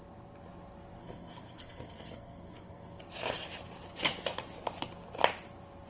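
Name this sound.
book pages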